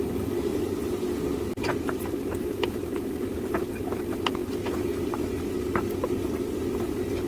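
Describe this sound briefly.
Wooden spoon stirring vermicelli and fried minced meat in a glass bowl, with faint scrapes and light taps on the glass over a steady low hum.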